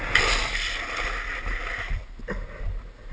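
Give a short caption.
Longboard's urethane wheels rolling fast over rough asphalt, with wind rushing on the microphone.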